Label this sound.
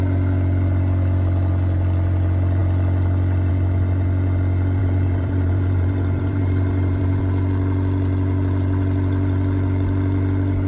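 car engine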